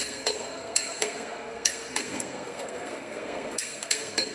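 A long fish knife chopping and cutting through a tuna at the head: a string of sharp, irregular strikes with a metallic ring, some coming in quick pairs.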